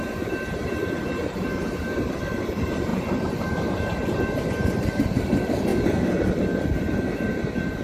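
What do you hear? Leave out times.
Freight train of empty intermodal well cars rolling past: a steady rumble of wheels on rail, with a steady high ringing held over it.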